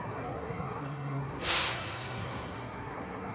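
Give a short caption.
City bus engine running close by over street traffic.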